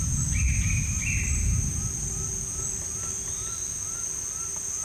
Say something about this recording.
Soundscapes > Nature
Panamanian jungle in the rain howlers and birds
Howler monkey roars echo off a canyon as thunder booms from an approaching rainstorm.
rain, rainforest, monkey